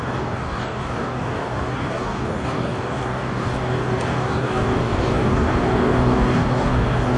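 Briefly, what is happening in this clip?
Steady road and engine noise of a moving car heard from inside the cabin, with a low hum underneath, slowly getting louder.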